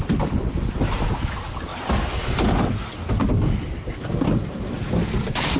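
Wind buffeting the microphone on a small boat at sea, in uneven gusts, with a few short knocks.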